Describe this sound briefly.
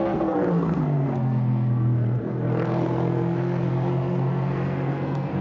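Aircraft engine droning overhead.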